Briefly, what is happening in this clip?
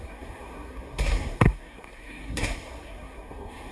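Skateboard wheels rolling over a concrete skatepark floor, a steady rolling noise, with several sharp clacks as the board hits seams and ramp edges.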